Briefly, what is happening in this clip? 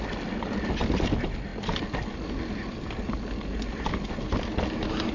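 Mountain bike riding fast down a dirt trail: a steady rush of tyre and wind noise, broken by frequent rattling knocks from the bike going over bumps.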